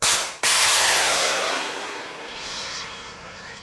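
Explosion of an anti-tank round on a live-fire range: two sharp blasts close together, then a long rolling echo that fades over about three seconds.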